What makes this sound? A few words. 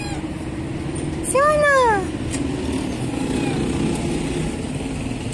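cat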